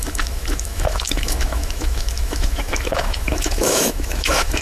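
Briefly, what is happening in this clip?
Close-miked eating: noodles slurped off chopsticks and food chewed with many short, sharp wet smacks and clicks, over a steady low hum.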